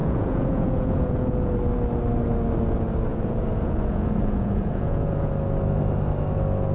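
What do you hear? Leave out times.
Suzuki Hayabusa's inline-four engine running under way, its note slowly rising and falling as the throttle changes, with wind rush over the bike.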